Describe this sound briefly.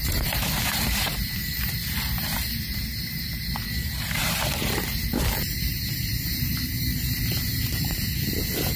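Steady high-pitched drone of forest insects, with scattered clicks and rustles of dry leaves and twigs as hands and a knife dig a mushroom out of the leaf litter.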